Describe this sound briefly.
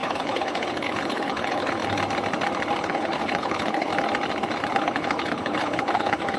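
Vintage Electrolux vacuum cleaner driving its air-powered floor polisher attachment, the brushes spinning with a steady mechanical hum.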